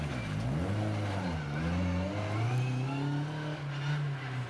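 Rally car's engine revving hard as it accelerates out of a hairpin. Its pitch dips and rises twice in the first couple of seconds, then climbs steadily as the car pulls away.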